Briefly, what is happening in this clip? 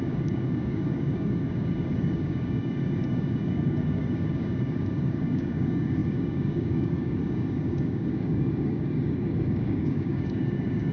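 Jet airliner cabin noise on descent for landing: a steady low rush of engines and airflow, with a few faint steady whining tones above it.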